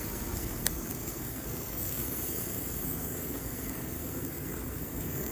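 Steady low rumble of outdoor street background noise, with a single sharp click about a second in.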